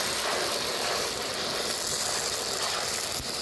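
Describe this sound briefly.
Dung beetles deep-frying in hot oil in a steel wok.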